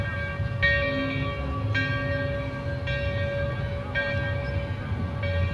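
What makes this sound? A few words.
trolley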